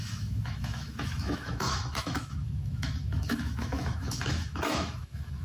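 Cadence electric desk fan running with a steady low hum, with irregular sharp clicks and knocks over it, two of them louder than the rest.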